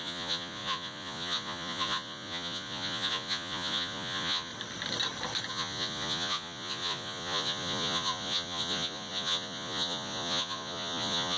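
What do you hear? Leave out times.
Stone flour mill (chakki) running and grinding grain into flour, driven by an old black diesel engine: a steady mechanical running sound with a dense, uneven rattle of clicks.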